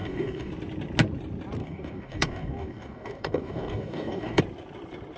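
Five sharp knocks, about one a second, over a low rumble.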